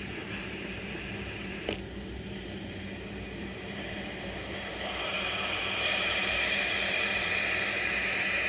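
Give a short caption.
Oxygen-propane torch flame running with a steady hiss as it heats a rusted nut on a bolt.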